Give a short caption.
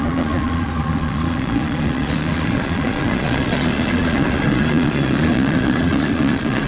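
Approaching diesel freight locomotives sounding a multi-tone air horn.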